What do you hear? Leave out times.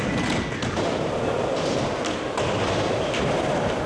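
Skateboard wheels rolling over a wooden ramp with a steady rumble, broken by several sharp clacks of the board.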